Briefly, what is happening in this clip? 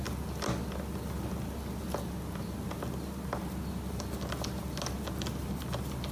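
Small clicks and light scraping of a precision T5 Torx screwdriver turning a screw into a laptop's aluminium bottom cover.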